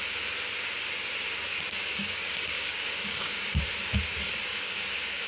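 Computer mouse clicking a few times, some clicks in quick pairs, with two louder dull thumps about four seconds in, over a steady faint hiss.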